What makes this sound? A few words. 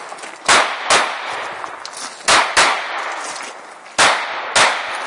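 pistol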